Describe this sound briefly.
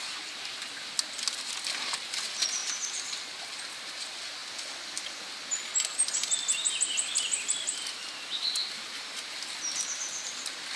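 Songbirds singing, repeating short high trills and quick rising runs of notes over a steady outdoor hiss, with a few scattered sharp clicks.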